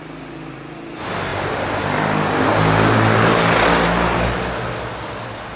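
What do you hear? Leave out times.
Town street traffic with a low engine hum.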